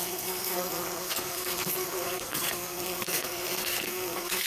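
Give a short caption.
Bumblebee buzzing close by, a low hum whose pitch wavers as it flies.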